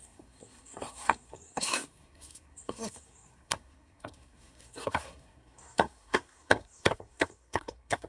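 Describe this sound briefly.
Knife cutting raw chicken breast on a wooden cutting board, with irregular knocks of the blade on the board.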